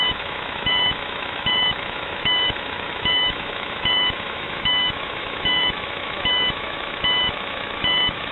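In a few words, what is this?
drone buzzer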